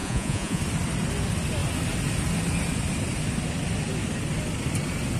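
Steady road traffic noise from a queue of cars and motorcycles creeping along, with faint voices mixed in.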